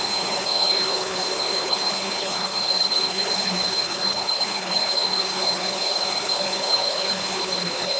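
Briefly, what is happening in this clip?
Bissell PowerForce Helix upright vacuum running on carpet: a steady high motor whine over a lower hum that wavers slightly as the machine is pushed back and forth.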